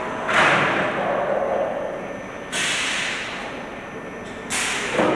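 Automatic frame-transfer machine for loaded steel frames working, with three sudden rushing bursts of noise about two seconds apart, each fading away over a second or so.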